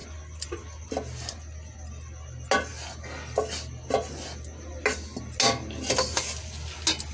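A spoon scraping and clinking against a cooking pot as thick cooked curry is scooped out onto a plate: irregular sharp knocks and scrapes, about one or two a second, over a steady low hum.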